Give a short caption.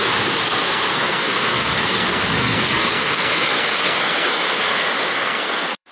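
Heavy monsoon rain pouring down, a dense steady hiss.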